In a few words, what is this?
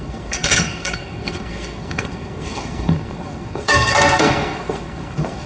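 dishes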